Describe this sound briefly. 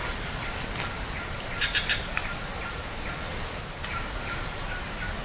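Steady high-pitched drone of insects buzzing.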